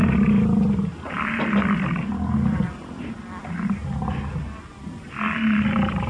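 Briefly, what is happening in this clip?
Water buffalo lowing: one long deep call.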